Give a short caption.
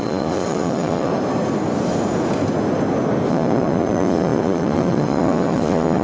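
A loud, steady rumble with thin high squealing tones over it.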